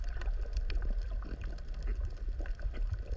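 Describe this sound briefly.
Underwater ambience over a coral reef: a steady low rumble of moving water with gurgling, speckled with many faint scattered clicks and crackles.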